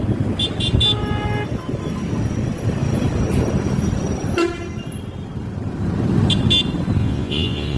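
Busy city road traffic with vehicle horns honking: one horn held for about a second near the start, a short toot around the middle, and a few brief beeps later.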